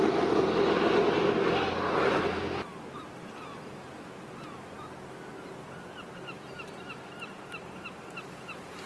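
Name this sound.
engine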